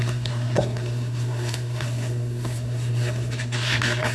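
Paper pages of a picture book being handled and turned: soft rustling and light taps, with a sharp tick under a second in and a busier flurry of rustling near the end, over a steady low hum.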